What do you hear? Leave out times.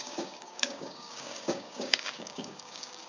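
Shredded cabbage and carrot being stirred into mayonnaise in a glass bowl: wet, irregular squishing and rustling, with a few sharp clicks of the metal utensil against the glass.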